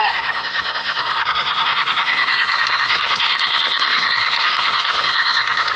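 Model A1 class steam locomotive Tornado's DCC sound decoder playing fast, even steam chuffs through its small speaker, with light clicks as the train runs past, loudest about three and a half seconds in. A short whistle note sounds just after the start.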